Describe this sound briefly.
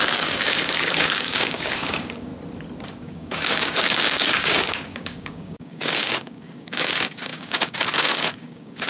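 Plastic bags of shredded cheese crinkling in a series of short bursts, with quiet gaps between them, as the cheese is shaken out and sprinkled by hand.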